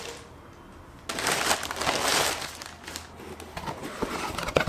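A plastic courier mailer bag being torn open and crinkled by hand, starting about a second in. It is followed by scattered light knocks and rustles as a cardboard box is handled and opened.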